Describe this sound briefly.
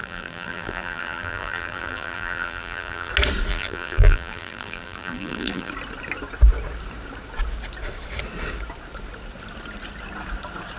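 Underwater sound of a scuba diver breathing on a regulator.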